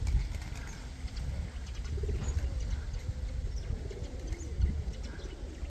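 Domestic pigeons cooing several times, over a steady low rumble.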